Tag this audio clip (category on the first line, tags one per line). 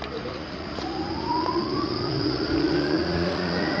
Soundscapes > Urban
rail
tram
tramway